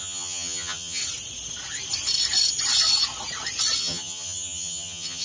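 Fishing reel being cranked in a few short scratchy bursts, reeling in a hooked catch that is fighting the line. Behind it runs a steady high buzz of insects.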